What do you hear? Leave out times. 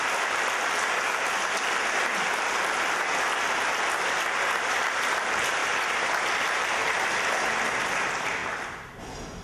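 Audience applauding.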